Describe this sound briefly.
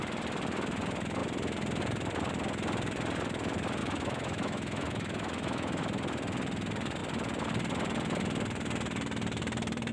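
Engine of a wooden racing pompong running flat out at a steady pace during a speed trial, mixed with the rush of water and spray along the hull, heard from on board.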